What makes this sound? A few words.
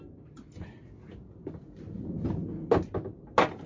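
router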